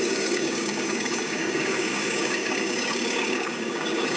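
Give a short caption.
A steady mechanical running noise with a rattle, like an engine idling, holding level throughout.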